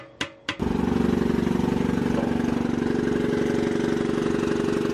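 Three quick hammer blows on metal as the cracked fuel tank is knocked back together. Then, abruptly, an engine idling steadily with a fast even pulse.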